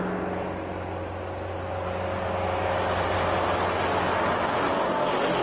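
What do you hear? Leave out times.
Two road vehicles pass close by in turn.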